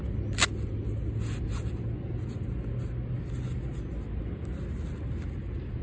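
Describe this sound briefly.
A goalkeeper glove's hook-and-loop wrist strap ripped open.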